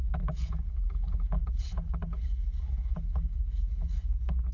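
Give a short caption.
Steady low rumble of a small outrigger fishing boat, with scattered clicks and knocks and a few brief hisses while a spinning reel is worked against a hooked fish.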